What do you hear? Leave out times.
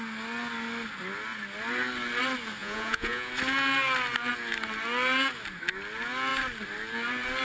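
Two-stroke Ski-Doo snowmobile engine revving up and down again and again.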